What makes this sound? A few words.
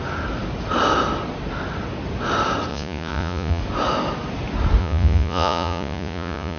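breathing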